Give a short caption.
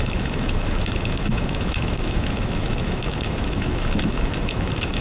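Underwater ambience: a steady hiss with irregular sharp clicks and crackles, a few of them louder and spread through.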